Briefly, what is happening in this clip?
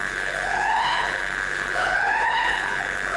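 A steady high hum under faint voices.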